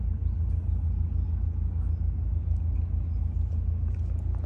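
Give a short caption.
Steady low rumble of wind buffeting the microphone, with a few faint short high chirps scattered through it.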